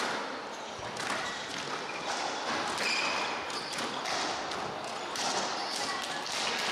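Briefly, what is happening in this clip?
Squash rally: the rubber ball struck by rackets and thudding against the court walls in a quick, irregular series of knocks, with players' footsteps on the wooden floor, echoing in the court.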